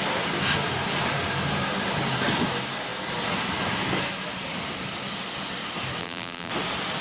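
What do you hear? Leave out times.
LMS Stanier Black Five steam locomotive No. 5428 hissing steam steadily as it moves slowly past with its train.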